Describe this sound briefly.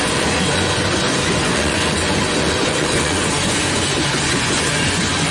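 Coal train cars rolling past, a steady loud rumble and clatter of steel wheels on the rails.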